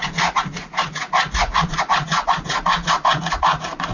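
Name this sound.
scratch stylus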